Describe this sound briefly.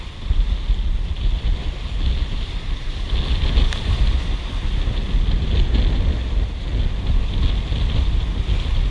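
Wind buffeting the microphone over the steady rush and splash of seawater along the hull of a sailboat under way in open sea.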